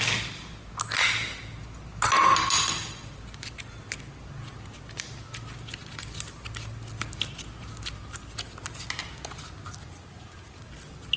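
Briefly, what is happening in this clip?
Slime squeezed and kneaded by hand, giving irregular sticky crackles and pops of trapped air, with a few louder bursts spread through and quiet stretches between.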